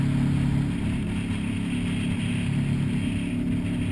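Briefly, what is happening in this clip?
Wooldridge jet boat's engine running steadily at cruising speed, with a hiss of water and wind over it.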